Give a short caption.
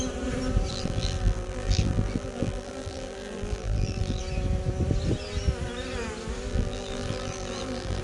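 Honeybees buzzing at their nest entrance: a steady, slightly wavering hum of many wings, with repeated bursts of low rumble.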